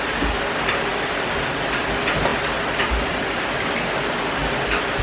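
Knife and fork tapping and scraping against a ceramic plate while fried paneer nuggets are cut: a few light, irregular clicks, two close together about three and a half seconds in, over steady room hiss.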